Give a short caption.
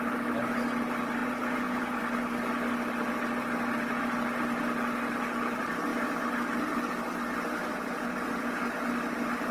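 Metal lathe running under power with its chuck spinning, a steady gear and motor hum, while a single-point tool chases the existing thread on a half-inch rod.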